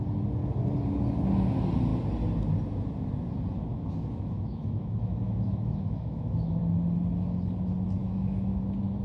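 Steady low motor rumble with a hum that shifts slightly in pitch, settling lower and steadier about two thirds of the way in.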